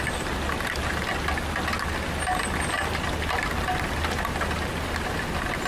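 Light rain falling on a tiled roof: irregular drops tapping, several with a short pitched ring, over a faint steady rumble.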